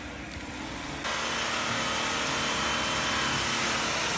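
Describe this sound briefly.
Lifted Nissan Patrol off-roader's engine running hard under load while its big mud tyres churn through mud and snow.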